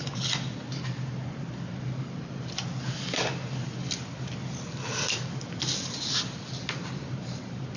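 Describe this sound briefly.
Paper sticker sheets being handled on a desk: light rustles with a handful of short clicks and taps.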